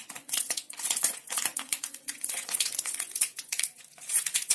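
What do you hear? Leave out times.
Plastic Oreo biscuit wrapper crinkling and crackling irregularly as fingers work open its crimped end seal.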